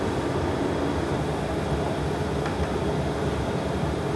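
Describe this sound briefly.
Steady roar of a glassblowing hot shop's gas-fired furnace and glory hole, with a low hum underneath.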